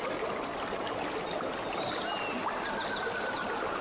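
Steady trickling and sloshing of shallow swamp water stirred up by wading, with a few faint high bird chirps about halfway through.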